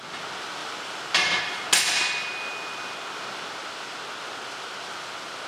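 Heavy rain outside, a steady hiss. About a second in come two metal clangs half a second apart as steel stock is handled; the second rings on briefly.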